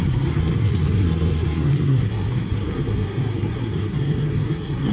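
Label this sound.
van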